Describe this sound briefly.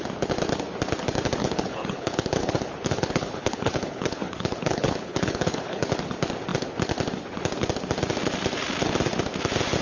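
Fireworks going off in a rapid, unbroken string of pops and crackles.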